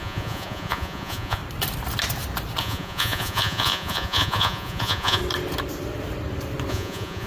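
A plastic coolant reservoir cap being unscrewed by a gloved hand: a quick run of sharp plastic clicks and ratcheting, then a faint steady tone as the cap comes off.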